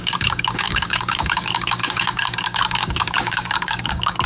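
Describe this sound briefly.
Two raw eggs beaten briskly with a fork in a tumbler: rapid, regular clicking of the fork tines against the sides and bottom of the cup, with a soft slosh of the eggs.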